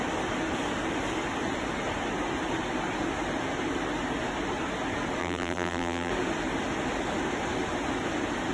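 Blower fan of an inflatable tube man running, a steady rush of air.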